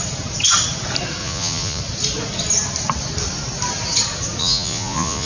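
Short high-pitched animal squeaks over a steady low rumble, the loudest about half a second in, with a single sharp click about three seconds in.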